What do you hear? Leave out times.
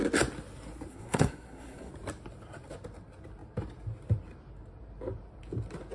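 A white cardboard mailer box handled and opened by hand: scraping and rustling of cardboard as the flaps are pulled open and folded back, with several sharp knocks and snaps.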